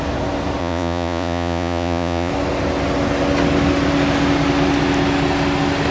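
A car engine running steadily: a constant hum with a few steady tones over an even rushing noise.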